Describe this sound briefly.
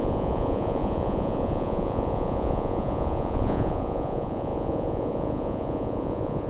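MTR Tuen Ma Line electric multiple-unit train running past along the platform behind the glass screen doors.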